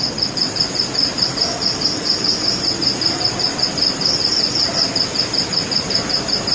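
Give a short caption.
Male crickets giving their mating call.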